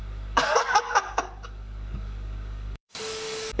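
A man laughing for about a second over a steady low electrical hum. Near the end the sound drops out for an instant, then a short burst of even hiss with a steady tone follows.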